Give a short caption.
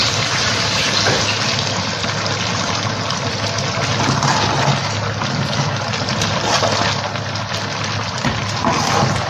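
Aluminium pot of meat and vegetable soup sizzling steadily on a stove, with scattered clinks and knocks of a spoon against the pot as leafy greens are stirred in.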